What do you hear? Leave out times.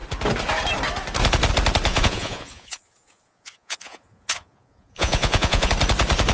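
Rapid automatic fire from an AR-style carbine.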